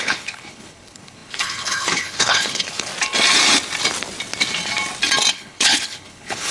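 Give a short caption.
A metal shovel scraping through ash and hot coals and tipping coals onto a cast-iron Dutch oven lid.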